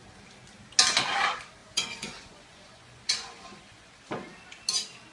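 A metal spoon stirs chopped turkey in a metal pot, clanking and scraping against the pot's side about five times, roughly once a second. The first stroke is the loudest.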